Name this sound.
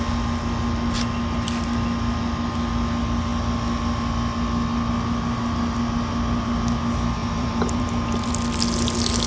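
watering can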